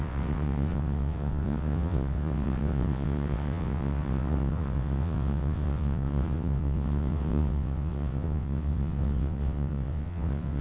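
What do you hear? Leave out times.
Steady low rumble of wind buffeting the microphone and road noise from a car driving at town speed.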